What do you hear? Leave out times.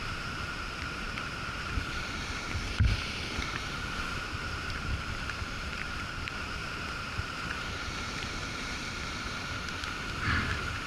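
Steady rush of a waterfall and whitewater.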